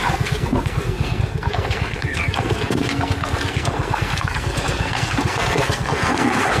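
Shallow muddy water trickling and splashing as people wade and grope through it by hand for fish, with scattered small splashes. A steady low throb runs underneath throughout.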